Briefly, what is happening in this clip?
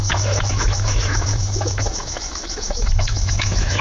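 Insects chirring in a steady, high-pitched, finely pulsing drone, over scattered wet clicks and smacks of someone chewing and eating with their fingers.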